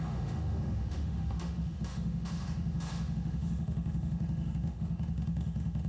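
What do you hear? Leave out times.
2006 Harley-Davidson Road King Custom's Twin Cam 88 V-twin running steadily under test.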